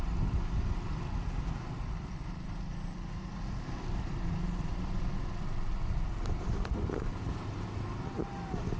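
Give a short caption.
Motorcycle under way in town traffic: a steady engine and road rumble, heavy in the low end, with the engines of nearby motorcycles and rickshaws mixed in.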